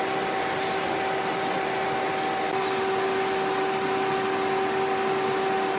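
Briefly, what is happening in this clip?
Electric power tools working wood: first a smaller tool with a faint, slightly wavering whine over a rough grinding hiss.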